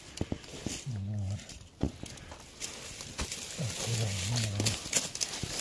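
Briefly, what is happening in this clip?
Dry leaf litter, twigs and wicker baskets crackling and clicking as they are handled.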